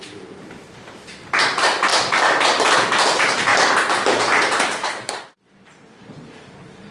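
A small group of people applauding, starting about one and a half seconds in and cutting off suddenly about four seconds later.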